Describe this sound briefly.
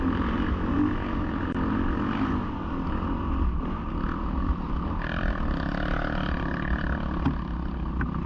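Off-road motorcycle engine running under load, the throttle rising and falling.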